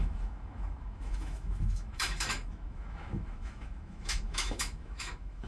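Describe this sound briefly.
Scattered light scrapes, rustles and knocks of hands handling a panoramic glass roof panel set on a car's roof.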